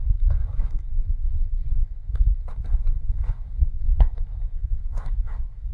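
Wind buffeting the microphone as an uneven low rumble, with scattered small clicks and taps of things being handled.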